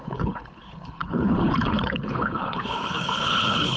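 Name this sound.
scuba regulator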